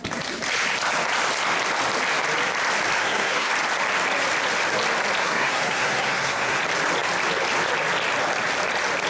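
Theatre audience applauding. It breaks out suddenly, is at full strength within about a second, then holds steady.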